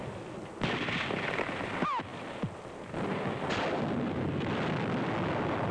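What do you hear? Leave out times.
Battle sounds on a 1940s film soundtrack: a continuous rumble of explosions and gunfire as a pillbox is blasted.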